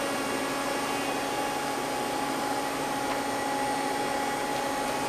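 Steady machine hum of a powered-up Mazak CNC lathe, a few constant tones over an even hiss.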